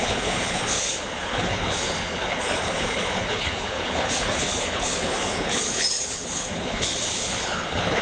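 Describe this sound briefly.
Container wagons of a long intermodal freight train rolling past close by: a loud, steady rumble and rattle of steel wheels on rail, with short high wheel squeals now and then as the wagons take the curve.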